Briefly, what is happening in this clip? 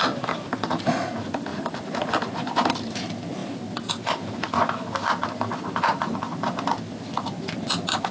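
Irregular light clicks and scrapes of a small screwdriver backing out the screws that hold a speaker driver in the plastic housing of a JBL Charge 3, with small screws set down on the table.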